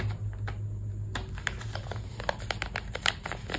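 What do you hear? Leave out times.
Crinkly blind-bag packaging being handled, crumpled and torn by hand in a long run of irregular rustles and sharp little crackles.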